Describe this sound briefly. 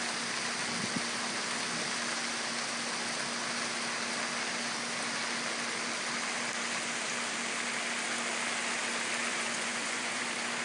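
Heavy thunderstorm rain pouring steadily, a constant even hiss.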